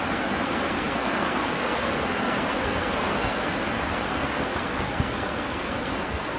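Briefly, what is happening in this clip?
Insects trilling steadily at a high pitch over an open rural outdoor ambience.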